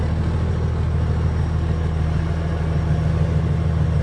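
Heavy diesel engine idling steadily, a deep even rumble that grows slightly louder near the end.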